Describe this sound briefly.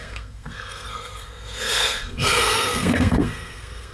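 Small tool scraping and clicking against the plastic connectors and contacts of a coffee machine's wiring, in an irregular run of quick small clicks and scratches: oxidised connectors being cleaned.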